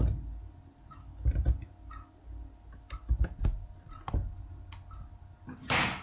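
Irregular soft clicks and light knocks from a computer keyboard and mouse being used. The loudest is a short, harsher burst about five and a half seconds in, over a faint steady hum.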